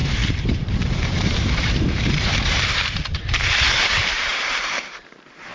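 Skis scraping and hissing over snow while skiing downhill, with wind buffeting the microphone. The scraping is strongest from about three and a half to five seconds in, then the sound drops away sharply.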